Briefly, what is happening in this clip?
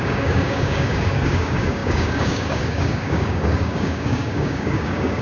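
Double-stack intermodal container train passing at close range: steady rumble of the wheels rolling on the rails, with occasional clicks.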